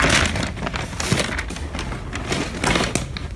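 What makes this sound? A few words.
paper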